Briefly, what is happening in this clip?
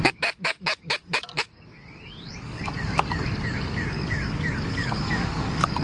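A teal duck call blown in a quick run of about seven loud quacks, imitating a hen blue-winged teal. A string of short, faint, high chirps follows.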